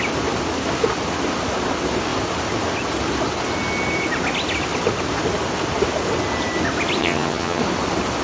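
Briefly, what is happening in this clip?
River water rushing steadily, with birds chirping over it: many short chirps and a few brief whistled notes.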